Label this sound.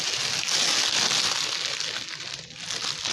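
foil balloon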